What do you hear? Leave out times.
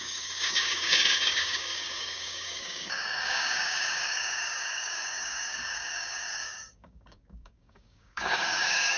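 Compressed air blowing out of a travel trailer's faucets and toilet valve to clear the water lines: several loud bursts of hissing air with spitting water. Each burst starts and stops suddenly as a fixture is opened and closed, with short quiet gaps between.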